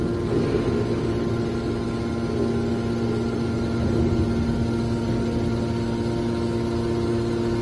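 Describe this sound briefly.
Electric motors and hydraulic pumps of a hydraulic metal baler running with a steady hum.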